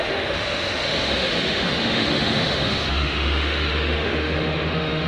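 Single-engine floatplane at takeoff power, a steady distant engine drone as it runs across the water on its floats and climbs away.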